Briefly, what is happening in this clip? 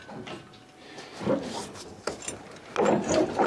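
Scattered metallic clinks and knocks of hand tools and engine-bay parts during work on an engine hanging from an engine crane.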